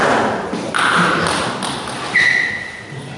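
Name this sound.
table tennis ball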